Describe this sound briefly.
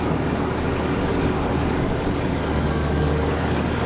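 Heavy machinery at work: a large excavator's diesel engine running steadily.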